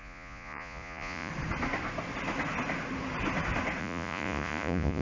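Sydney Trains double-deck electric train running alongside the platform: a rumble with wheel-on-rail clatter that grows louder over the first two seconds, then holds steady as the carriages go by close up.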